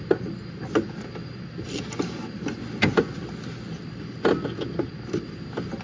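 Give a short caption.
Scattered metallic clicks and knocks of a socket and bolts on engine parts while an alternator is being bolted in, over a steady low hum.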